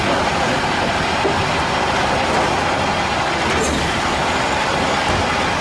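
Automated side-loader garbage truck running steadily, its diesel engine working the hydraulic arm as it lifts a wheeled trash cart over the hopper, empties it and lowers it back down.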